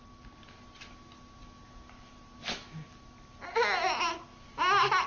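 A baby giggling in two short bursts of high-pitched laughter, the first a little over three and a half seconds in and the second near the end.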